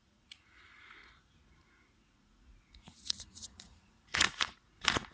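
Clear plastic crinkling and clicking as it is handled close to the microphone: a few light clicks, then two short, loud crackles less than a second apart near the end.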